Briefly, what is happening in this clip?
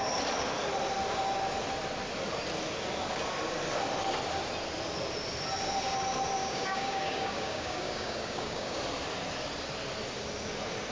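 1/12-scale GT12 electric RC cars racing, their motors whining in high tones that swell and fade as the cars pass.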